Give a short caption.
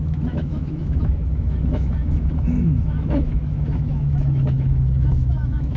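Car engine and road noise heard from inside the cabin while driving slowly on wet pavement.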